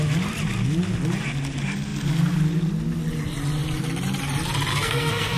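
Brushless electric motor of a Wltoys WL913 RC speedboat running at speed on a 4S lipo battery. Its whine repeatedly rises and falls in pitch as the boat circles on the water.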